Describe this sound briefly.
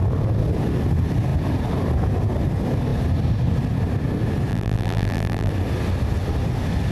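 Jet fighter's turbofan engine running at low taxi power: a deep steady rumble with a faint thin whine held above it.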